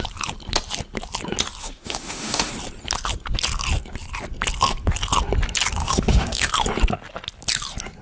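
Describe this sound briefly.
Close-miked chewing and loud wet mouth smacking on a soft, sugar-dusted fried quark ball, with bites and lip smacks coming in quick, irregular succession.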